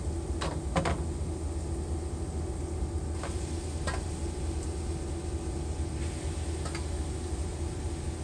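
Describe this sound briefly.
Diced onions, celery and carrots sizzling in a large pot on high heat, with metal tongs clinking against the steel bowl and pot several times as raw ground beef is added. A steady low hum runs underneath.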